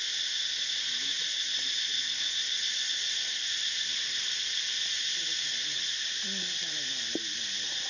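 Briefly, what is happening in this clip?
Steady chorus of insects in several high bands.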